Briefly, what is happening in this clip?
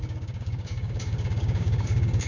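A 1941 Farmall M's four-cylinder engine running slowly as the tractor creeps along at under a mile an hour in first gear, low range, with steady, even exhaust beats. Sharp ticks come through at irregular intervals.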